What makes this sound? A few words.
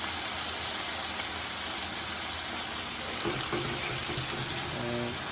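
frying food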